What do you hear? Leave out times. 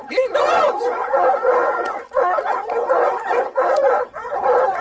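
Several hunting hounds baying together without pause at the foot of a tree: they are barking treed, holding a mountain lion up in the branches. The overlapping voices drop away in brief lulls a few times.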